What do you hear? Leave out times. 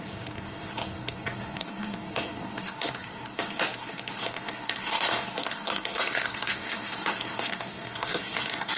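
Hands opening a retail cardboard box.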